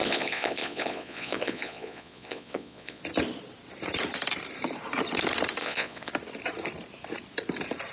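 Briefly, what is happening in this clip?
Irregular plastic clicks, taps and knocks of Playmobil hockey figures and a puck being moved by hand on a plastic tabletop rink.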